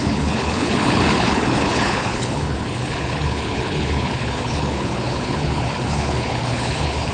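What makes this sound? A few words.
bus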